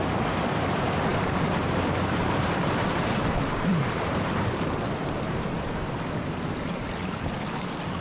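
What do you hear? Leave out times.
Shallow river rushing over a rock ledge and stones.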